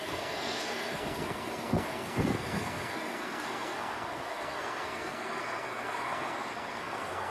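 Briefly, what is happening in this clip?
Airbus A320neo's CFM LEAP-1A jet engines running at low taxi power as the airliner turns to line up on the runway: a steady jet hiss and hum.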